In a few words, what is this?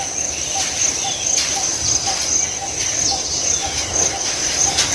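insects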